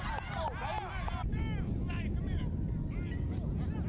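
Steady low rumble of wind on the microphone under many overlapping, indistinct voices calling out. About a second and a half in the sound changes abruptly at an edit, after which the calls are fewer and fainter.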